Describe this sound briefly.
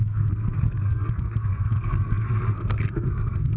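Steady low rumble of wind on an action camera's microphone, mixed with the noise of mountain bike tyres rolling fast over a dirt singletrack trail.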